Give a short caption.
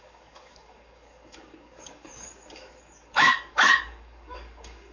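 A dog barking.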